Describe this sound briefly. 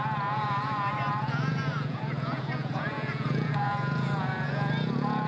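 A voice over a public-address loudspeaker holds long, wavering drawn-out notes with short breaks between them. A steady low drone runs underneath.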